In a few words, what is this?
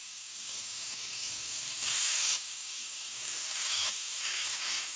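welder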